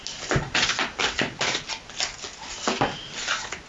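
A deck of oracle cards being shuffled by hand: a faint run of irregular soft flicks and clicks as the cards slide over one another, with one card dealt onto the cloth-covered table.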